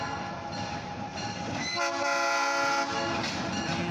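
Alco S-2 switcher locomotive's air horn sounding for a grade crossing. One blast fades out at the start and a second blast of about a second begins about two seconds in, then the locomotive's diesel engine and wheels are heard as it reaches the crossing.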